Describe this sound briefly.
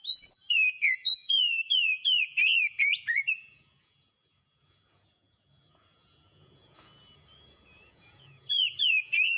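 Oriental magpie-robin (kacer) singing in loud bursts of rapid, repeated falling whistled notes.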